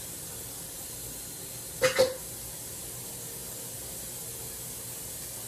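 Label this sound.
cooking pot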